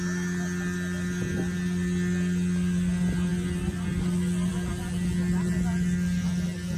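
Steady electric hum of shrimp-pond aeration machinery running. A fainter, higher tone above it drops away about six seconds in.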